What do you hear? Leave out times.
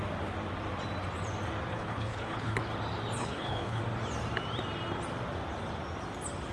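Birds calling and chirping.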